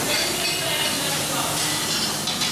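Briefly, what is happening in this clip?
Steel tubes clanking and clinking against each other and against metal surfaces as they are handled, over a steady machinery hum. The clatter comes in many irregular knocks and rattles, and the background changes abruptly a few times.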